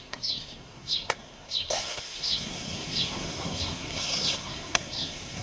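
A bird calling over and over in short, falling, high chirps, about three every two seconds, with a few sharp metal clicks of a spatula against the wok as fried potato pieces are lifted out. A steady hiss comes in about one and a half seconds in.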